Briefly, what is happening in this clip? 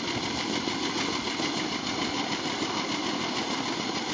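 Live steam miniature locomotive, a model of ET&WNC #12, running steadily along the track: a fast, even exhaust beat mixed with wheel noise on the rails.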